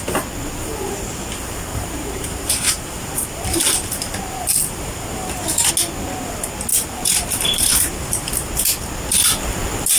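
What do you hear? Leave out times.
Irregular taps, knocks and short rustles of things being handled and set down on a desk: books, paper and a laptop.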